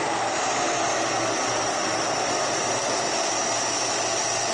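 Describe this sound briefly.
Lockheed C-130H-30 Hercules' four Allison T56 turboprop engines running while the aircraft taxis.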